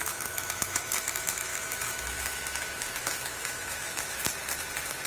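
Stick-welding arc from a 3.2 mm electrode on a YARU MIG-250Y inverter welder in stick mode: a steady, continuous crackle and sizzle full of sharp pops, with a thin steady whistle under it.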